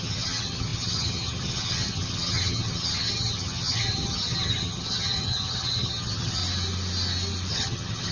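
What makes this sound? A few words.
angle grinder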